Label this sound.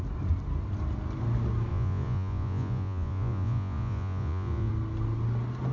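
car engine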